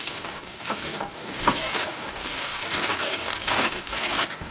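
Workshop handling noise of bolts being fitted to an engine: a sharp knock at the start, then scattered clicks and rustling, scraping sounds of hands and tools at work.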